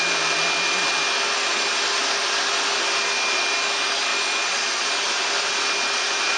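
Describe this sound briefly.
Vacuum cleaner running steadily: a constant rushing noise with a steady high whine.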